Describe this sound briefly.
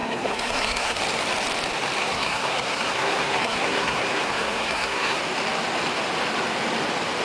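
Vintage tinplate toy trains running on metal track, giving a steady, even noise.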